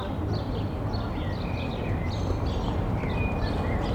Berlin: Vermessungspunkt Friedel- / Pflügerstraße - Klangvermessung Kreuzkölln ::: 10.06.2011 ::: 19:05
Berlin, Germany, 10 June 2011, ~19:00